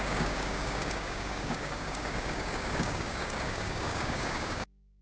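Heavy rain falling steadily, with a low rumble underneath; it cuts off abruptly about four and a half seconds in, leaving a faint tone that fades away.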